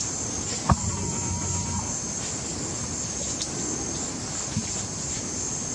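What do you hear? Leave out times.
Steady, high-pitched, finely pulsing chorus of forest insects. Three brief, lower tones break through it, one early and two later on.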